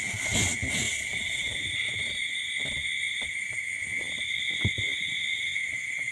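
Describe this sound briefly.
Insects trilling.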